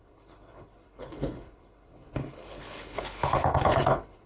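Spoon working boiled, mashed potatoes in a bowl to break up any lumps: scattered scrapes and knocks, then a quick run of knocks near the end, the loudest part.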